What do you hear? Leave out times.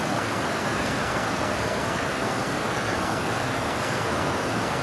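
Heavy rain pouring down steadily in a dense, even hiss.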